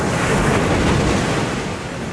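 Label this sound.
ocean waves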